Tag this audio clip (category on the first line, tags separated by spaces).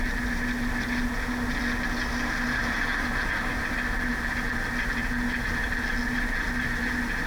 Soundscapes > Nature
soundscape phenological-recording modified-soundscape field-recording alice-holt-forest data-to-sound natural-soundscape nature Dendrophone artistic-intervention weather-data sound-installation raspberry-pi